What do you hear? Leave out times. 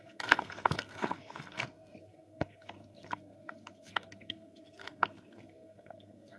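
Blocks of gym chalk crushed and crumbled between the fingers: dry crunching and crackling in irregular bursts.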